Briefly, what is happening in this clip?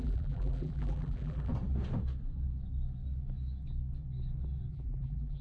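Gondola cabin riding along its cable, heard from inside the cabin: a steady low rumble.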